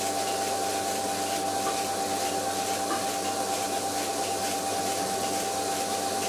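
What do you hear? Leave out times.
Milking-parlour milking machine running: a steady vacuum hiss and hum as milk and air rush into the glass recorder jars.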